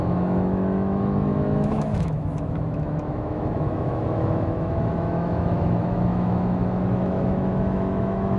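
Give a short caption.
Volkswagen Golf engine accelerating hard from a standstill, heard from inside the cabin.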